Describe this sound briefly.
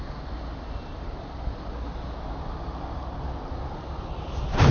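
Steady rushing noise of traffic on a wet road mixed with wind on the microphone while cycling.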